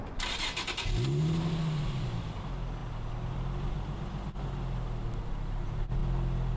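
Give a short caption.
2007 Infiniti G35 Sport's VQ35HR 3.5-litre V6 with stock exhaust, heard at the tailpipes.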